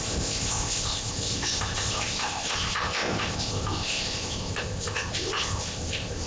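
Irregular small clicks and ticks as the sliding poise weight of a balance-beam scale is nudged along its beam, most of them about halfway through, over a steady low hum.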